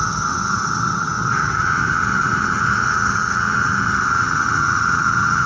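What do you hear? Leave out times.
Magicicada septendecim periodical cicada singing its 'pharaoh' call.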